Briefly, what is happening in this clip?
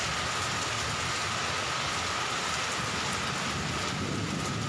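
Heavy rain falling steadily.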